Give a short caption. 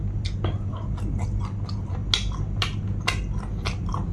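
Close-up mouth sounds of a person eating: chewing and biting with many sharp, wet clicks and smacks over a steady low hum.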